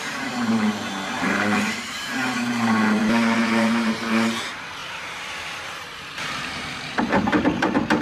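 Corded angle grinder with a cutting disc slicing through the car body's A-pillar steel, its whine dipping and wavering as the disc bites, then stopping about four and a half seconds in. Near the end comes a quick run of sharp knocks and clatter as the cut steel is handled.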